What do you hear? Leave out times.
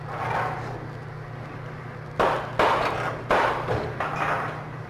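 Sheet metal clattering and banging in irregular bursts as it is handled and bent on a manual sheet-metal brake.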